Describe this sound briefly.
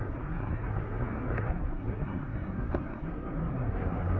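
Motorcycle engine running at road speed with wind and road noise, riding through a road tunnel.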